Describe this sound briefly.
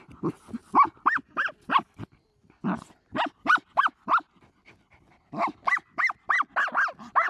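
A small hunting dog barking and yelping in quick runs of short yips while it digs at an armadillo in its burrow, with the scratch of dirt being clawed loose.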